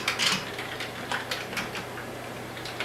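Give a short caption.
Typing on a Commodore 64 keyboard: quick key clicks in bunches, with short pauses between them.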